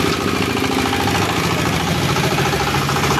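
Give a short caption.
Small single-cylinder stationary diesel engine running steadily, driving a waste-sorting machine.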